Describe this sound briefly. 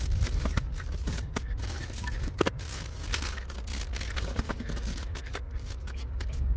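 Camping gear being taken out of a soft touring bag and set down on a ground sheet: rustling with many scattered clicks and light knocks, over a steady low rumble.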